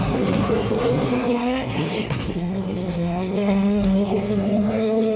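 Several autocross race cars' engines running hard at high revs. Their pitches waver and sweep up and down as the cars accelerate, shift and pass by.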